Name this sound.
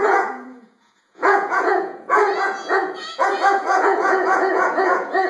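dog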